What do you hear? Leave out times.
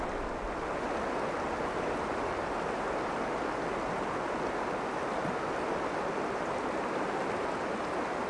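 A river rushing steadily over riffles, an even hiss of moving water.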